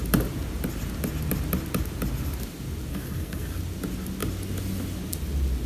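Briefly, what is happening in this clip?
Plastic stylus nib tapping and scratching on the glass of a pen display as a signature is handwritten.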